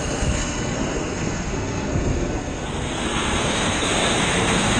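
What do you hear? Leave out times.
Whitewater rapids rushing and splashing close around an open canoe, water breaking over the bow and hitting the hull and the microphone. The rushing is loud and steady, with its tone changing abruptly a few times.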